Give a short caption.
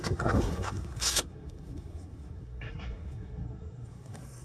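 Open-air ambience.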